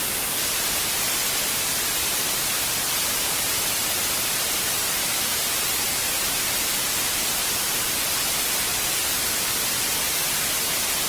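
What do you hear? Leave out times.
Loud, steady hiss of static, even and unchanging, with nothing else heard.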